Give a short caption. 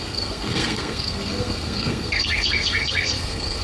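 A cricket chirping in a steady, evenly pulsing high trill.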